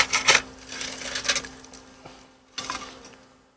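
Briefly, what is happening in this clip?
Flat metal shovel scraping and pushing charcoal and ash across a steel fire ring, the coals crunching, in a few separate strokes with short pauses.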